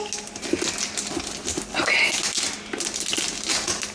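Packaging crinkling and rustling, with scattered small clicks, as a boxed perfume is opened.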